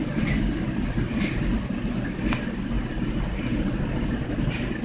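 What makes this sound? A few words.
background rumble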